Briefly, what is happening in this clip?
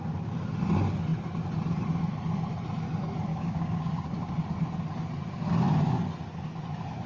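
Car engine idling steadily.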